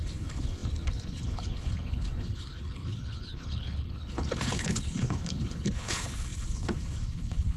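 Clicks and knocks of an angler moving about and handling gear on a plastic fishing kayak, over a steady low rumble. The knocks bunch together a little past halfway, and it grows louder near the end as he sits back down.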